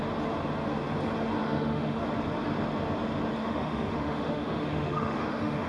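Giant walking mechanical elephant running: a steady, even machine noise with a low hum from its diesel-driven hydraulics, with no pauses or sharp knocks.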